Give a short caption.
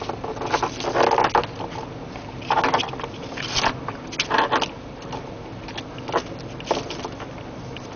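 A dry sea urchin shell rattling and scraping against a plastic car dashboard in irregular short bursts, as a rainbow lorikeet rubs against it and mounts it.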